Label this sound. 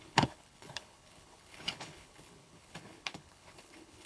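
screwdriver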